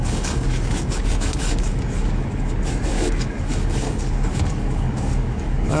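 Hand rubbing strokes on a hard plastic e-brake handle, most likely sandpaper working down the built-up super glue repair, with a few light clicks. A short hum from a man near the end.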